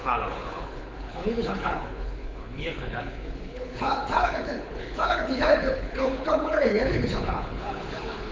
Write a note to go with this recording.
Voice conversations between staff, Construction workers are arranged exhibition, the third floor, The museum exhibition is arranged, Binaural recording, Zoom H6+ Soundman OKM II (Power Station of Art 20131201-1)